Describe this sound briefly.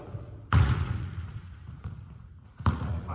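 Basketball dribbled on a hardwood gym floor in a large echoing hall.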